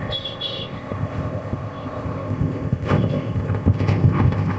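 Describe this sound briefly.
Street traffic heard from inside a moving vehicle: steady road rumble, with a motor whine that rises slowly in pitch as the vehicle gathers speed.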